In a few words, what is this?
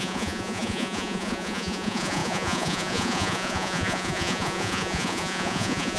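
fountain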